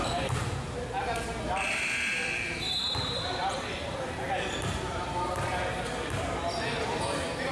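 Basketball bouncing on a hardwood gym floor as a player dribbles at the free-throw line, amid the echo of voices in a large gym hall.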